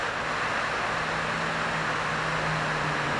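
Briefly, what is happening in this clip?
Steady rush of water from the dam's spillway and rapids.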